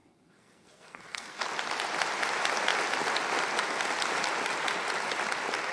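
Audience applauding: the clapping swells up over about a second, starting a little over half a second in, then holds steady.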